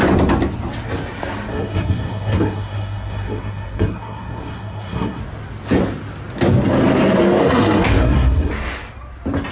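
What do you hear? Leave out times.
Sliding side door of a Ram ProMaster cargo van rolling open.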